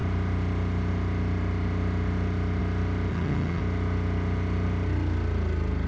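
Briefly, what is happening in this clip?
Engine of an engine-driven arc welder running at a steady speed.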